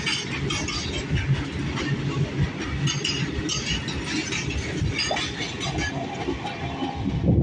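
Freight train of covered goods wagons rolling past close by: a steady rumble of steel wheels on rail, with repeated clatter and clinks as the wheelsets pass over the rail joints. A brief high squeal comes about five seconds in.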